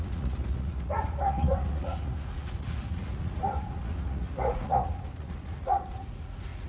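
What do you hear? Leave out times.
A dog barking in short bursts, about eight barks in small groups, over a steady low rumble.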